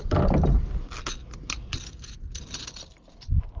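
Irregular clicking and metallic jingling as a freshly landed smallmouth bass and the lure's hooks are handled on the boat deck, with a louder knock about half a second in.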